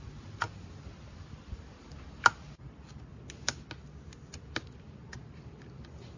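Clear slime being pressed and stretched by fingers, giving off sharp pops and crackles as trapped air bubbles burst. There are a few separate pops, the loudest about two and a half seconds in, then a run of quicker, smaller clicks in the second half.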